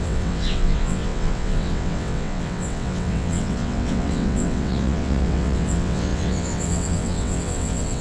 Bridport, Dorset, UK - Dawn Chorus 2
Later that morning - both recordings made for International Dawn Chorus Day